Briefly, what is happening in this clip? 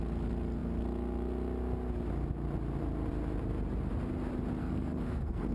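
Vintage speedway midget car's engine heard from on board at racing speed, running steadily loud with its note shifting up and down as it laps the dirt oval, over a rush of wind on the microphone.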